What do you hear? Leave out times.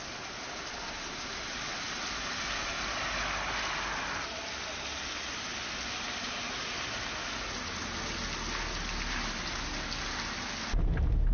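Heavy rain pelting a paved street and splashing in puddles, a steady hiss.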